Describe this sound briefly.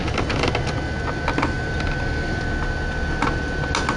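Small scattered clicks of a Phillips screwdriver working the screws of an HP laptop's plastic bottom access cover.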